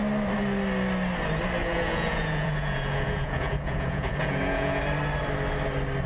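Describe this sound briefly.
Porsche 911 GT3 R's naturally aspirated flat-six race engine heard from inside the cockpit, running hard under load through the gears. Its pitch rises and falls with several gear changes and lifts.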